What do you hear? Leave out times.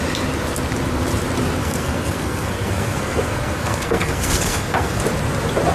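Steady rain pattering down.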